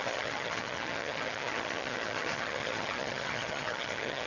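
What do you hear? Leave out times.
Flowing stream water running steadily, with a few small clicks and knocks over it.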